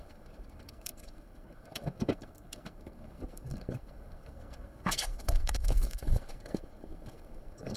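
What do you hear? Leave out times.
Screwdriver turning small screws into a metal bracket on a power supply unit's case. Faint scattered ticks and clicks.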